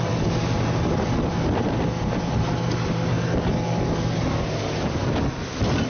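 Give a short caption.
Small fishing boat's motor running steadily while under way, with wind buffeting the microphone and water rushing past the hull.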